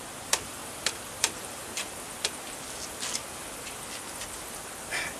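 A series of short, sharp, light clicks, about half a second apart, over a steady faint hiss.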